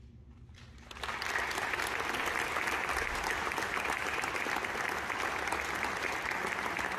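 Audience applauding: a few scattered claps, then full applause breaking out about a second in and holding steady.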